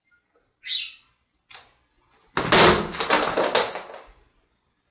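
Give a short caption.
A thin screw in a plastic wall anchor in a concrete column snapping under a man's hanging body weight.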